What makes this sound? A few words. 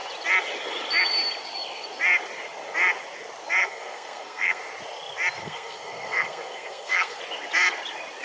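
duck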